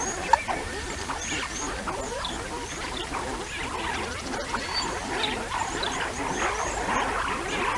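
Banded mongoose troop calling: a dense stream of many short, overlapping chirps and twitters. A single sharp click about half a second in.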